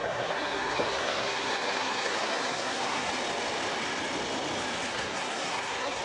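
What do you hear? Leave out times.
Diesel-hauled freight train approaching and rolling past, the locomotive and the wagons' wheels on the rails building to a steady loud rush.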